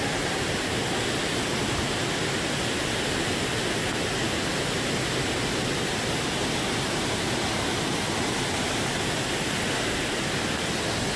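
Steady rushing of a waterfall and its river, heard from the trail through the trees as an even, unbroken wash of noise, with one faint click near the end.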